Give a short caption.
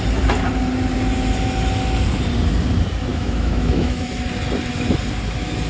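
Volvo EC210D crawler excavator's diesel engine running steadily under load as it digs and swings, with the pitch of the hydraulics rising and falling and a few knocks from the bucket in the dirt.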